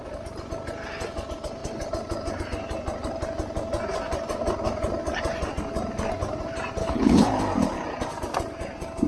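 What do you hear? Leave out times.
Dirt bike engine under the rider, revved up and down on the throttle while picking along a rough trail: several sharp rises in revs.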